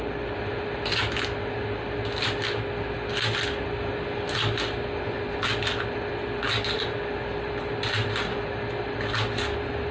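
Kitchen knife chopping pechay stems on a plastic cutting board: short knocks about once a second, some in quick pairs. A steady hum runs underneath.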